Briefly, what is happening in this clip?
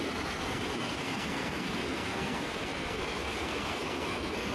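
Ocean surf breaking and washing up a beach: a steady rush of water.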